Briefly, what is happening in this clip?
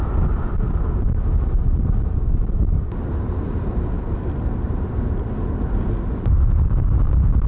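Road and wind noise of a car driving at highway speed, a steady low rumble with no voices.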